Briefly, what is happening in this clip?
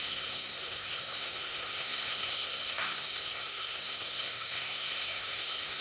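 Diced tomato added to onion and garlic frying in olive oil in a pot.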